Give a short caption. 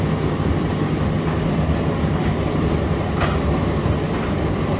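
Indesit IDC8T3 condenser tumble dryer running: a steady hum and rumble from the motor and turning drum, with scattered light clicks.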